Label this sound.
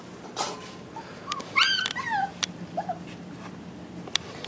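puppy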